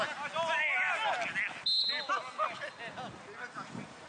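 Players' shouts across a grass football pitch, then, about two seconds in, a single referee's whistle blast: a steady high note lasting about a second that stops play.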